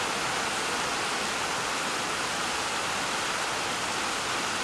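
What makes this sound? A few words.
stream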